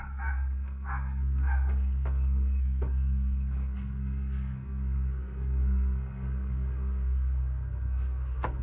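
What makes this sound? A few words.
dog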